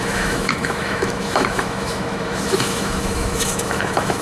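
A few scattered light clicks and scrapes of hand tools on a worm-drive hose clamp and the power steering return hose, over a steady low hum.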